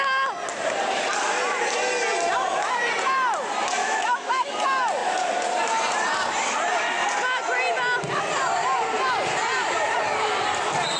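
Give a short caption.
Many overlapping voices of spectators and coaches calling out during a wrestling bout, with scattered thumps.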